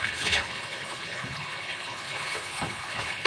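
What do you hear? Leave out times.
Boiled turnip pieces landing in a hot kadai of fried fenugreek and tomato masala and sizzling lightly as a wooden spoon pushes and stirs them, with a few sharp knocks of utensils against the pan.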